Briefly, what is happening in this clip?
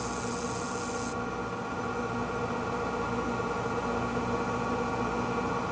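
K&T knee mill running a large end mill through chrome-plated 1045 steel, cutting a pocket in a leveling pad: a steady machine hum with the grinding noise of the cut.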